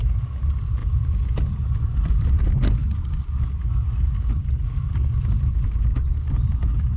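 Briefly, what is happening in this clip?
Mountain bike riding along a dirt forest singletrack: a steady low rumble of the tyres and trail vibration on the bike-mounted camera, with scattered sharp knocks and rattles as the bike goes over roots and stones.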